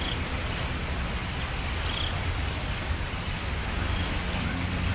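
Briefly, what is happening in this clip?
Crickets chirping faintly.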